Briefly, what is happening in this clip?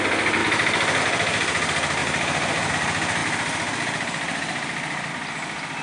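A running vehicle engine with a fast, even pulse.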